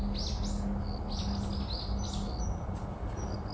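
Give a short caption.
Insects chirping in a fast, even pulse that keeps on throughout, with fainter fluttering chirps underneath and a low hum.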